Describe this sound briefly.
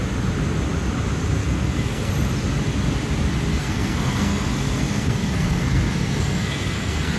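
Steady low outdoor rumble of street background noise with no distinct events.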